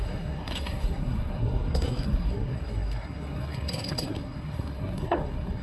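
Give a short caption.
Steel recovery chain and frame hook clinking and jangling as they are carried and hooked under the truck's frame, with scattered sharp clinks over a steady low rumble.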